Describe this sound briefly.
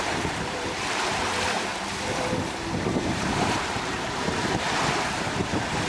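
Small sea waves breaking and washing up a sandy beach in a steady rush, with wind buffeting the microphone.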